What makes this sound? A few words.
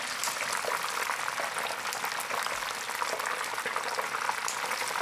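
deep frying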